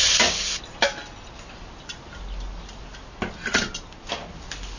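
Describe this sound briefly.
A kitchen knife chopping vegetables on a plastic cutting board: scattered knocks.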